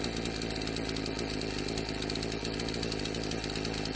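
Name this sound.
brush cutter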